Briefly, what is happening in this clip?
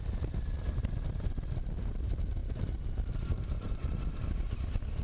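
A motorcycle on the move: steady wind rush and engine noise, with a faint high whine that falls and rises in pitch as the engine slows and picks up.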